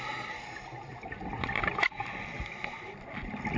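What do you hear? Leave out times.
Scuba regulator breathing heard underwater through the camera's housing.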